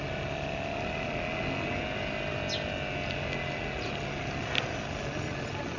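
Small electric air pump of a Dr Morepen BP-09 automatic blood pressure monitor running steadily with a whirring hum, inflating the arm cuff as the pressure builds.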